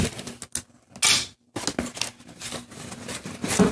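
Clear sticky tape ripped off a desk tape dispenser in two short, sharp pulls about a second apart, followed by the crinkle and rustle of paper being handled and shaped.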